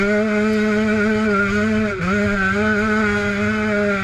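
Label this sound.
dirt bike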